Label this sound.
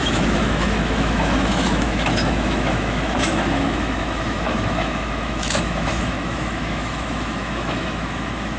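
diesel locomotive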